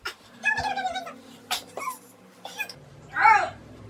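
A few short, high, wavering vocal calls, whiny in tone: two about a second in and a longer one rising and falling about three and a half seconds in, with a few light knocks in between.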